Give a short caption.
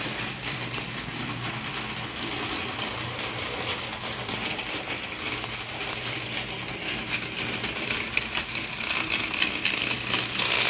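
Model train running on sectional track: the steady whir of the locomotive's motor and gearing with the light rattle of small wheels over the rails.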